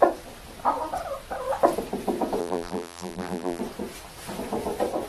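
Domestic hens clucking in a quick run of short, repeated calls, with two sharp clicks just before.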